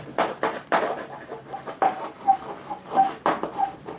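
Chalk writing on a blackboard: a quick, irregular run of taps and scratches as the letters are stroked out.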